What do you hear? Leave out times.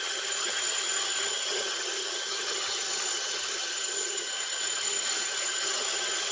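Battery-free Dremel-style rotary multitool running at a steady speed with a constant high whine, its bit grinding along the edges of a carved wooden relief.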